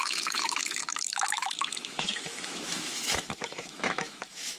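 Hot tea being poured from a flask into a cup. The stream tapers off over the first two seconds, followed by a few separate drips and light clicks.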